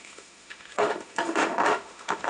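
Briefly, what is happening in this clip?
Hard plastic Beyblade parts clicking and clacking as they are handled and set down on a plastic surface.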